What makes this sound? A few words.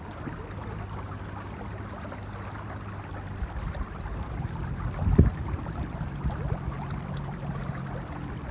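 river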